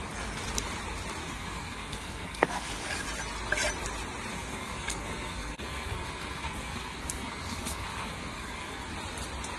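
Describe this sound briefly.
A steady hiss.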